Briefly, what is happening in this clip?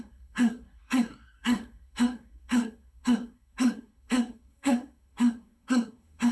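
Kapalabhati breathing.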